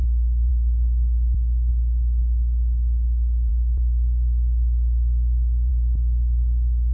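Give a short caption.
Steady low electrical hum with a few faint ticks.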